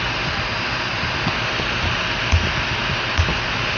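Two sharp clicks about a second apart at a computer, with a fainter click before them, over steady low hiss. They are the clicks of copying a spreadsheet cell and pasting it into the row below.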